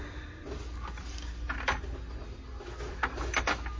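Glass perfume bottles clinking as a hand touches and moves them on a store shelf: one sharp clink about two seconds in, then three more close together near the end, the last ones with a short high ring, over a steady low hum.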